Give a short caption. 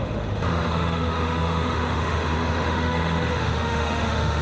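Kubota tractor diesel engine running steadily under load, pulling a rotary tiller through mud.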